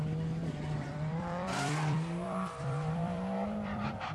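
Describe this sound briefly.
Holden Commodore drift car's LS6 V8 revving hard through a drift, its note climbing and dropping over and over. The tyres squeal in several loud spells as the rear wheels spin in the slide.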